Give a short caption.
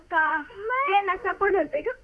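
A caller's high-pitched voice heard over a telephone line, thin and cut off above the telephone band.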